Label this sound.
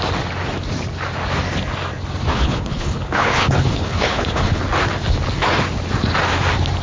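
footsteps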